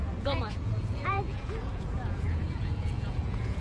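Voices of people walking on a busy promenade, with two short high-pitched calls about half a second and a second and a quarter in, over a steady low rumble.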